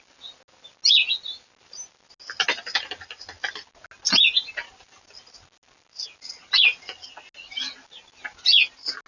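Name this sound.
chirps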